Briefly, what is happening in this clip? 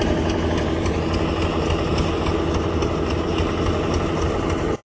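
An engine idling steadily.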